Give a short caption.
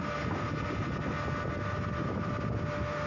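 A longline fishing boat's engine running steadily: a constant rumble with a steady whine over it.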